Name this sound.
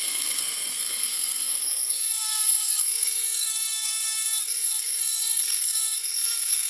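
rotary tool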